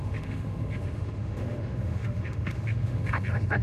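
Mallard ducks quacking in short calls, with a quick run of quacks near the end, over a steady low rumble.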